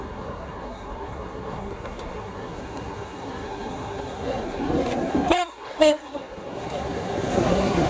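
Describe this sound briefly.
Diesel locomotive approaching at speed.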